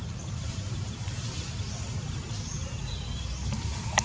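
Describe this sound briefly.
Outdoor ambience.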